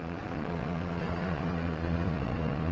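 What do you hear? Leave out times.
Twin rear-mounted Rolls-Royce AE 3007 turbofans of an Embraer 145-family jet running at taxi power as the aircraft rolls past.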